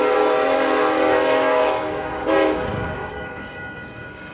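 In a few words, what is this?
locomotive horn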